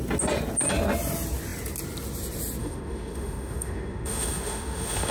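A plastic drink bottle being pulled out of a vending machine's dispensing slot: the clear plastic flap and the bottle knock twice, close together, with a lighter knock just after, then only a steady low background noise.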